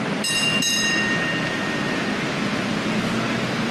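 A small metal bell rings twice in quick succession, the second strike a third of a second after the first, each ring fading over about a second.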